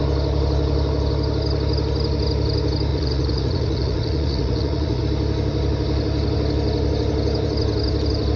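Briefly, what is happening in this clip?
Insects chirping in a fast, steady pulsing trill over a constant low hum.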